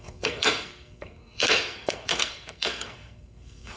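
Shift linkage of a Honda K20A2 six-speed transmission being worked through its gears by cables: several sharp metallic clicks and clunks, irregularly spaced, as the shift levers move and the gears engage.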